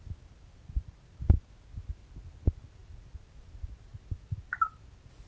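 Irregular soft low thumps, the two loudest about one and a half and two and a half seconds in, then a short falling chirp from an African grey parrot about four and a half seconds in.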